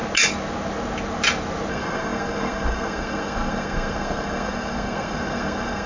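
A sharp click about a third of a second in and a softer click about a second later, over a steady low hum of room tone.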